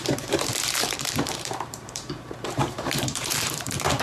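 Clear plastic candy packet crinkling as it is handled, with irregular crackles that are densest about a second in and again after about three seconds.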